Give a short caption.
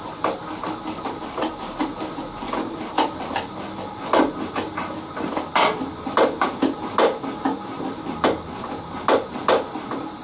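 Irregular light clicks and taps of small parts and tools being handled during moped cable work.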